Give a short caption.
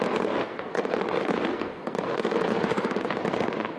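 Aerial firework shells bursting in rapid succession, with crackling stars.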